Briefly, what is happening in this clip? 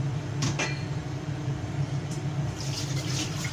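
Baby squid adobo simmering in a covered frying pan: liquid bubbling and sizzling under the glass lid.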